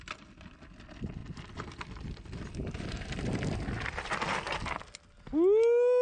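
Mountain bike tyres crunching and rattling over loose rock, growing louder as the bike comes down toward the camera. Near the end a loud tone rises in pitch, holds for under a second and cuts off suddenly.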